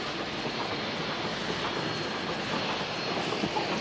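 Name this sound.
steam locomotive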